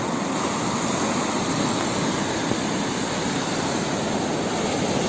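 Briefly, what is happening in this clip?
Wind buffeting the microphone outdoors: a continuous rushing noise with irregular, gusty low rumbles that swell and fade.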